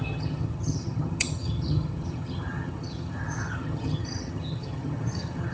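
Small birds chirping over and over, over a low steady hum. One sharp click about one and a half seconds in.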